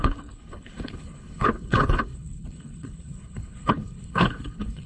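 A hiker's footsteps on a footbridge: a handful of irregular thuds and knocks as the bridge is crossed, called sketchy.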